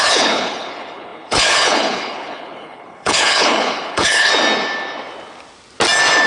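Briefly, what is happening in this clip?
Subcompact Glock pistol firing ten shots outdoors.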